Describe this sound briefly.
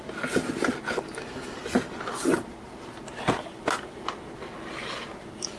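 Cardboard-boxed vinyl figures being lifted out of a cardboard shipping case and set down on a table one by one: scattered light knocks and rustles of cardboard.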